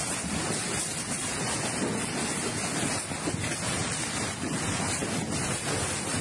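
Hailstorm in strong wind: a dense, steady rush of hailstones pelting the ground, with wind buffeting the microphone.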